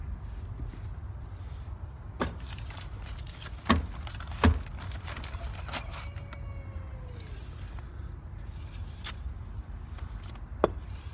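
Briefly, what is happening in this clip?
A hand garden tool chopping and scraping through loose soil, with scattered sharp knocks as it strikes the ground.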